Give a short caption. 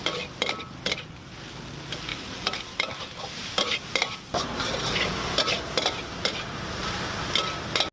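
A stir-fry sizzling in a hot wok while a metal spatula stirs and scrapes it, with frequent sharp clicks of metal on metal over a steady frying hiss.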